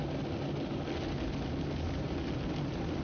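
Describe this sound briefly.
Automatic rollover car wash heard from inside the car: rotating brushes scrubbing over the windscreen and body over a steady drone of the machine and water.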